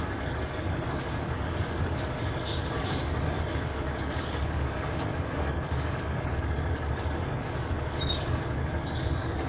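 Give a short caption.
Steady low engine and road rumble heard from inside a vehicle's cab, rolling slowly in heavy truck traffic.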